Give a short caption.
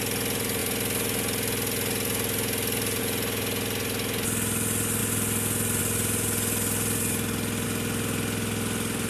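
Motorboat engine running steadily under way, with a high hiss over it. Its tone jumps abruptly a few times.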